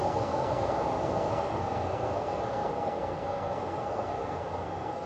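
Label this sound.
train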